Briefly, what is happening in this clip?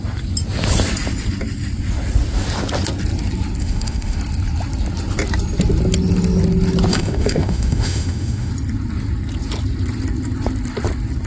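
Ambience on a fishing boat: a low steady rumble.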